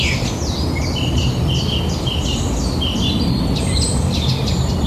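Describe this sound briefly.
Several songbirds chirping and singing continuously, many short trills and calls overlapping, over a steady low background rumble.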